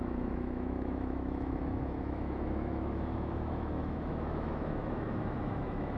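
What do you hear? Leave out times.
Motorcycle engine running under way as the bike rides along, its note stepping up and down in pitch a few times, with rushing air noise over it.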